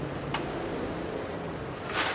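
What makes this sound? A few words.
street traffic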